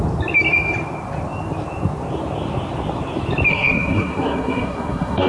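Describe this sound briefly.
Kick scooter wheels rolling on concrete, swelling and fading as the rider moves around.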